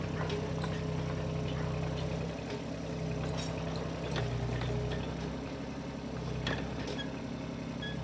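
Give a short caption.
Yanmar B12 mini excavator's diesel engine running, with frequent clanks and rattles as its rubber tracks turn the machine.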